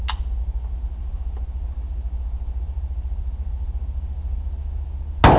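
A single very loud shot from an M4 carbine in 5.56 mm near the end, over a steady low rumble; a faint sharp click comes near the start.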